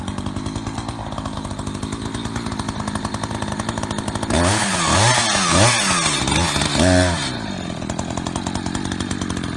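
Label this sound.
chainsaw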